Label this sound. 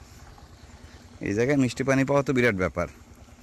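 voice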